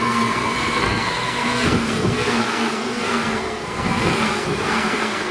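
Seibu 10000 series 'New Red Arrow' limited express train passing close by: wheels running on the rails with a steady hum, and a few clacks over rail joints about one and a half seconds in. It gets suddenly louder near the end.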